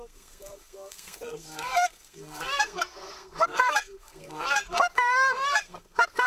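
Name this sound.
goose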